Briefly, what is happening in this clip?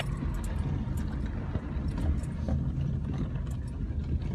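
Car driving along a road, heard from inside the cabin as a steady low road and engine rumble.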